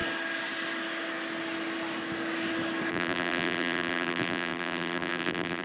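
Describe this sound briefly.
A Boeing 777 climbing away after takeoff.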